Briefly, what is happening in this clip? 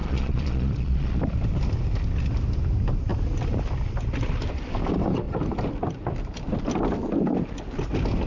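Wind buffeting an action camera's microphone as a downhill mountain bike descends a dirt trail at speed, with the tyres and bike clattering over rough ground.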